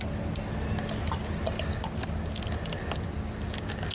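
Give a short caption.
Scattered small metallic clicks and taps of pliers working at a hook lodged in a catfish's head.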